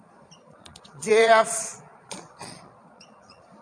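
Whiteboard marker squeaking and scratching in short strokes as words are written on the board. A man says one syllable ("J") slowly, about a second in.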